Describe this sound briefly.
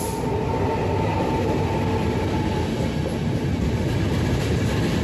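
Intercity Notte passenger train hauled by E464 electric locomotives passing through the station at speed: a steady, loud rumble of wheels on rails.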